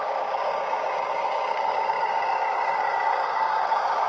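Diesel railcar engine sound from a LokSound V5 sound decoder, played through the small speaker of an OO-gauge GWR AEC railcar model as it runs along the track. The engine sound runs steadily, with most of it in the middle range and little deep bass.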